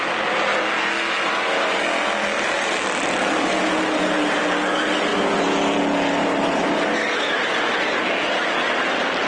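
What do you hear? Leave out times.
A pack of street stock race cars racing on a short oval, their engines loud and continuous, swelling and falling in pitch in waves as the field comes past.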